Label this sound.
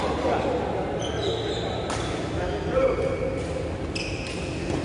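badminton racket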